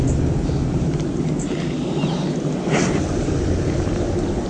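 Steady low wind rumble on the microphone, slowly easing, with a brief sharp click about three seconds in and a few faint high chirps.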